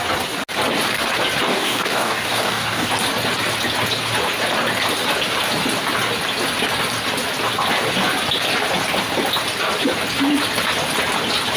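Steady rain falling on a wet concrete yard: an even hiss with many small drop hits.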